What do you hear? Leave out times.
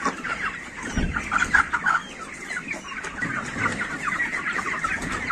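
A flock of young broiler chickens calling, a dense, steady chatter of many overlapping short calls.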